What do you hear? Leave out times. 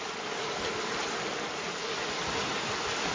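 Sea waves washing onto a beach.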